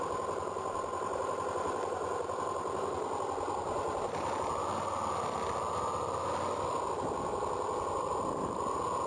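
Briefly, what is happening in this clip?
Motorcycle recorded from a mirror-mounted camera.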